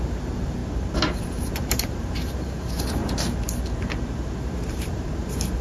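A handful of faint clicks and light metal ticks as a wooden pencil is handled and fitted into a metal pencil extender, over near-silent room tone.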